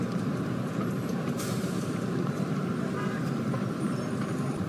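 Steady rumble of road traffic, an even background hum with no single passing vehicle standing out.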